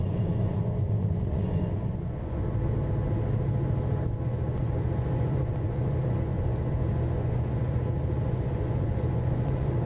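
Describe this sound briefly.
Diesel locomotive running steadily while rolling along the track, with a deep engine rumble and a few steady tones.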